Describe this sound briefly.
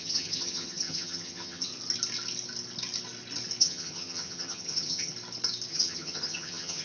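Aquarium filter return water pouring into a turtle tank: a steady trickling splash full of small drip-like plinks, over a faint steady low hum.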